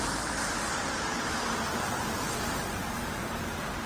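A car driving up and passing close by: steady tyre and engine noise, starting and stopping abruptly.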